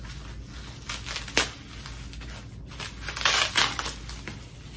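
Packing material crinkling and rustling as it is handled and pulled off an item from a box, with sharper crackles about one and a half seconds in and again about three and a half seconds in.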